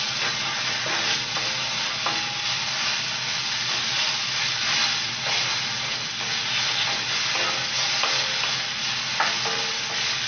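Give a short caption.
Sliced red onions sizzling in coconut oil in a pan while a wooden spatula stirs them, with scattered scrapes and light knocks of the spatula against the pan.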